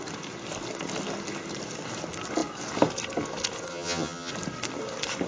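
Three-week-old puppies lapping and licking soft food from a ceramic dish, at their first solid meal: irregular small wet clicks and smacks, with one louder click a little over two and a half seconds in.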